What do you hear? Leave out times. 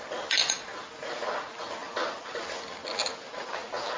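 Kitchenware clinking a few times.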